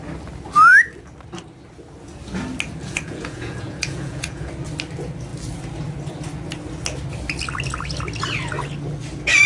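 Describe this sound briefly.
Indian ringneck parakeet calling.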